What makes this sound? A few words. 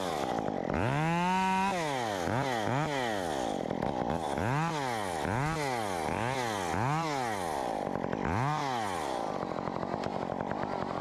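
chainsaw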